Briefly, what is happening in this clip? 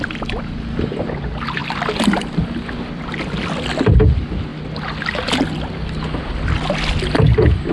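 Kayak paddle strokes.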